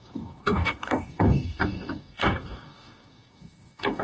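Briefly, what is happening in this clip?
Hands working on a Stihl 056 chainsaw's controls: several light clicks and taps.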